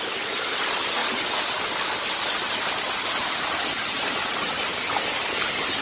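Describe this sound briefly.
Hundreds of desi magur catfish splashing and churning the shallow water of a crowded farming tank, a steady mass of splashing.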